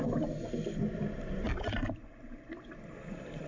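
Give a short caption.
Scuba diver breathing through a regulator underwater.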